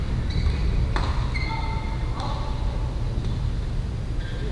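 Badminton play echoing in a large sports hall: sharp racket-on-shuttlecock hits about a second in and again near the end, and short high squeaks of shoes on the court mats, over a steady low rumble of the hall.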